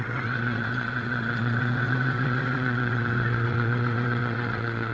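Snowmobile engine running at a steady speed, heard from on board the moving machine, its pitch holding constant.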